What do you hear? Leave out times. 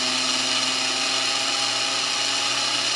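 Lionel 97 coal elevator's electric motor running, driving the bucket chain conveyor with a steady whirring hum that shifts slightly in pitch and loudness a few times.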